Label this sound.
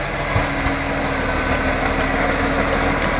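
tractor engine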